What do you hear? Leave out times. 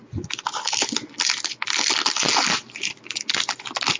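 Hockey trading cards flipped through by hand: a couple of light clicks.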